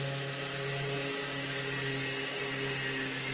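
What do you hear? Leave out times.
Riding lawn mower engine running steadily, loud and even.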